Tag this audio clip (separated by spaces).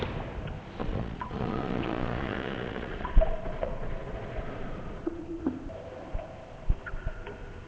ambience background-sound